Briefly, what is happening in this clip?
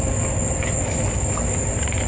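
Night insects trilling in a steady, high-pitched drone, with a few faint clicks scattered through it.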